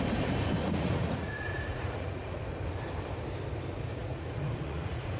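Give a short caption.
Freight train rolling past close by, its cars clattering and rumbling over the rails.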